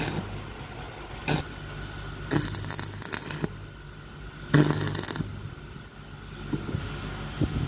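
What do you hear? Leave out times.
Stick (arc) welding electrode tacking steel rods to a steel frame.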